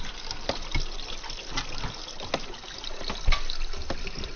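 Rainwater trickling and dripping in a roof gutter: a steady hiss with many irregular splashing drops.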